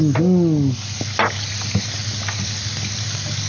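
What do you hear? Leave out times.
Food frying with a steady sizzle as it is stirred with a wooden spoon, with a few sharp knocks of the spoon against the pan. Voices come in at times over the sizzle.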